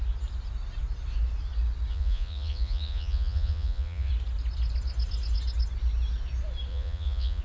Morasko, Deszczowa Rd. - pre summer ambience